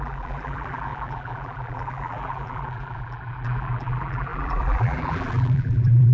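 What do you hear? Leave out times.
Dodge Charger R/T's V8 engine idling.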